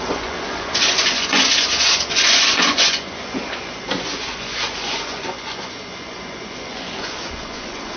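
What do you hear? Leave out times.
Soft rubbing and sliding of hands rolling filled dough triangles into croissants on a floured board.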